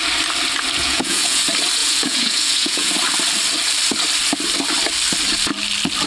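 Curry paste and chopped aromatics frying in hot oil in a large metal pot, sizzling steadily. A spoon scrapes and knocks against the pot a number of times as it is stirred.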